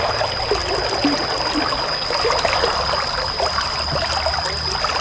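A small stream's water running and trickling steadily.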